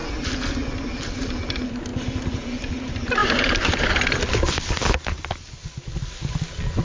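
Mountain bike rolling over a rough dirt trail, heard through the rider's camera as rumble, rattle and wind buffeting the microphone. Near the end comes a run of irregular knocks and clatter as the bike goes down into the grass.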